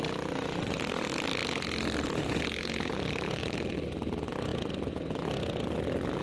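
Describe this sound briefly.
Dirt bike engine heard from on board, revving up and down as the throttle is worked over the sand.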